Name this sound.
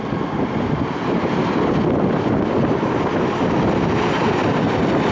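jet airliner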